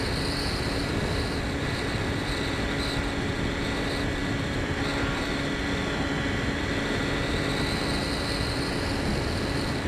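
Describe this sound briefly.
Onboard sound of an EPP foam FPV model plane in flight: its motor and propeller whine steadily over heavy wind rush on the airframe-mounted microphone.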